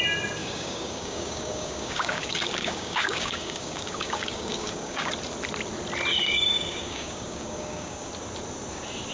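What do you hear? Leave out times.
Swampy woodland ambience: a steady high insect drone.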